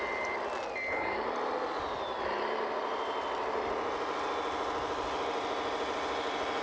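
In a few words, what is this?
RC truck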